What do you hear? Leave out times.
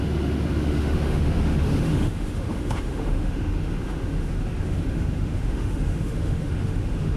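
Car cabin noise while driving on a snow-covered road.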